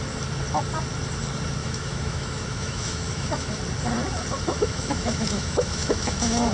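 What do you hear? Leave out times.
A flock of chickens clucking.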